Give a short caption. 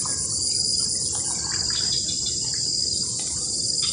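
Steady high-pitched insect chorus.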